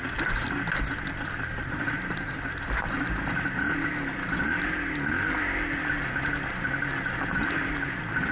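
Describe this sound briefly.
Motorcycle engine running under way, its pitch rising and falling over and over as the throttle is opened and closed.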